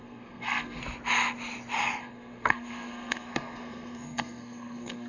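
Metal spoon and fork clinking against a bowl in a few sharp, separate clicks from about two and a half seconds in, after three short breathy mouth sounds in the first half. A steady low hum runs underneath.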